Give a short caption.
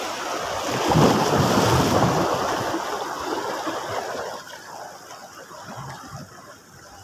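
Small sea waves washing and splashing over a rocky shore, swelling and easing again several times.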